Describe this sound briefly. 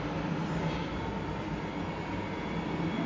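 Radio-controlled scale model trucks running: a steady mechanical hum with whines that slowly rise and fall in pitch.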